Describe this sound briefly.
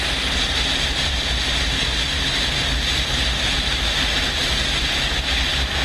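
Helicopter in flight, heard from a camera mounted on its outside: a loud, steady drone of engine and rotor with a deep rumble underneath, unchanging throughout.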